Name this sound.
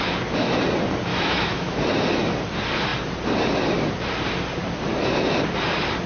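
breathing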